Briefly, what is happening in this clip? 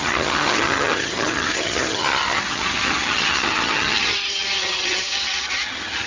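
Motocross dirt bike engines revving hard and backing off again and again, the pitch repeatedly rising and falling as the bikes ride the track.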